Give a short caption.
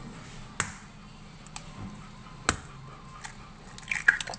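Metal spoon clinking and knocking against a mixing bowl of egg, tomato and onion as the mixture is stirred.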